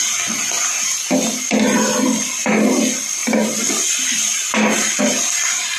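Stir-frying: a utensil stirring and scraping cabbage and carrot in a nonstick frying pan, with sharp knocks against the pan about one and a half, two and a half and four and a half seconds in, over a steady frying sizzle.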